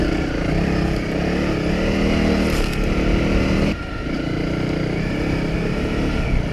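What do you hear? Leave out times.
Honda CRF250 Rally's single-cylinder four-stroke engine running as the motorcycle rides a dirt track, the revs rising and falling with the throttle.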